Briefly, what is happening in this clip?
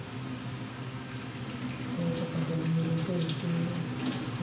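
Kitchen tap running steadily into a steel sink while raw squid are rinsed and cleaned by hand, over a steady low hum.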